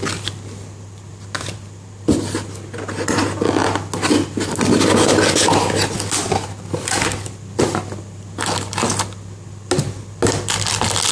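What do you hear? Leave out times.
Plastic packaging crinkling and rustling in irregular bursts with short pauses as a wireless router and its bagged accessories are handled and lifted out of a cardboard box.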